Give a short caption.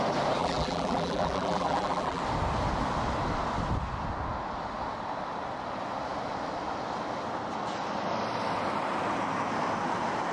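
Road traffic passing on wet tarmac: cars and lorries going round a roundabout with tyre hiss. The noise swells and eases as each vehicle passes.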